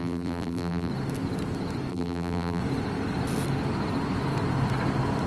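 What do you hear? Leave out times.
Heavy diesel fire apparatus engines running steadily, pumping water for the master streams, with a constant low hum under a continuous rushing noise.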